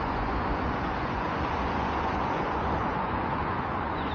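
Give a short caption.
Road traffic on a multi-lane road: cars passing steadily.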